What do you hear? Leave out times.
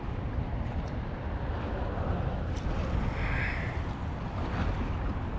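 Wind rumbling on the microphone.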